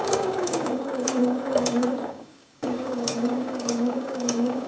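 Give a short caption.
Bernina sewing machine stitching a seam: a steady motor hum with a regular clatter of the stitching mechanism.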